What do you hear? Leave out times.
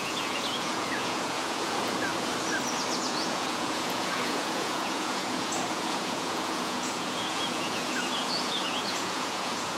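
Outdoor ambience: a steady hiss of background noise with faint, scattered short, high chirps from birds.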